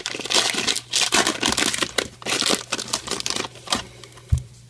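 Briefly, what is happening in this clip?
Foil trading-card pack wrapper crinkling and tearing as it is opened and the cards are pulled out.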